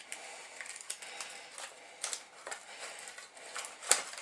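Aluminium foil takeaway tray being bent and peeled away from a baked pizza by hand: irregular crinkling and crackling, with a sharper crack about four seconds in.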